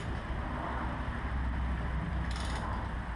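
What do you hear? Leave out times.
Hand ratchet slowly turning the crankshaft of a 5.3-litre LS V8 on an engine stand while the engine is pressure-primed with oil; the pawl clicks in two short runs, over a low steady hum.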